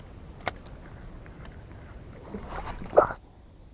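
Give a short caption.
Small knocks and water sounds around a paddled fishing boat.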